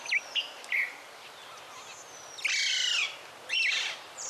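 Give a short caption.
Saffron toucanet calling.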